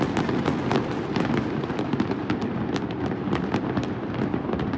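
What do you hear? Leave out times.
Fireworks display: a dense run of sharp crackles and pops over a steady low rumble.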